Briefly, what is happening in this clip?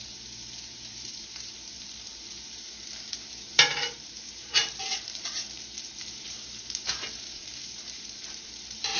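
Kielbasa, onions and bell peppers sizzling steadily on a steel flat-top griddle.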